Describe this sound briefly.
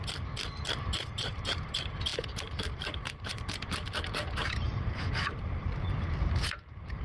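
Knife scaling a fish on a wooden cutting board.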